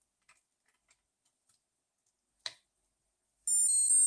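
An Arduino prototype's buzzer playing its short start-up tune, a run of high beeps stepping in pitch, as the device powers on near the end. A sharp click comes a little before it, about two and a half seconds in.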